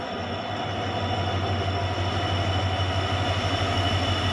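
Diesel locomotive hauling an express passenger train into the platform, its engine running with a deep steady throb that grows gradually louder as it draws alongside.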